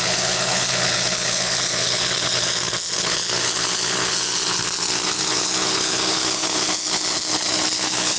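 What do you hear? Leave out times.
Gas string trimmer engine running at high throttle while edging grass along a concrete sidewalk.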